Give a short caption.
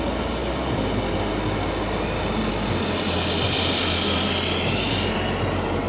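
Diesel truck engine sound from a radio-controlled scale model truck's sound unit, running at a low steady note that steps up and down in pitch.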